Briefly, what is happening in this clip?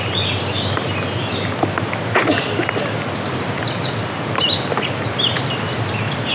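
Birds singing and chirping over a steady low outdoor background, with a few sharp clicks.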